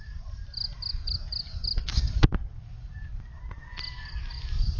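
Wind rumbling on the microphone, with a run of short high chirps, about four a second, heard twice over, and two sharp clicks about two seconds in.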